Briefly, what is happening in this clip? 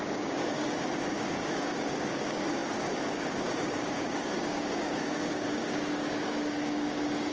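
Large CNC router machine running with a steady mechanical drone and a constant hum.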